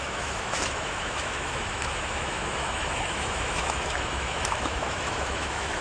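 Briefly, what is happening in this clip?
Steady outdoor background hiss.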